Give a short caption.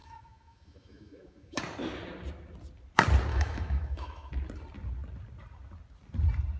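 Badminton rallies in a large sports hall: sharp racket strikes on the shuttlecock, with players' footsteps thudding and shoes squeaking on the court floor, all echoing in the hall.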